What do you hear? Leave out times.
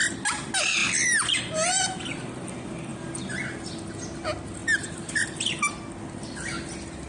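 Green ringneck parrot chattering.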